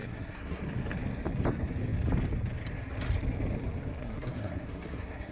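Wind rumbling on the microphone of a mountain bike moving at speed, with the tyres rolling over loose rock and gravel and scattered clicks and rattles from the bike on the rough track.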